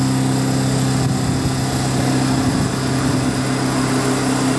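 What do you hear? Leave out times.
Diesel passenger train at a platform, its engine running with a steady low drone and pitched hum.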